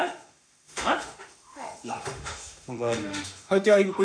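Voices talking in short, broken phrases with brief pauses between them.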